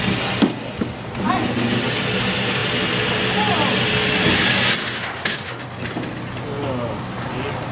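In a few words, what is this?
pistol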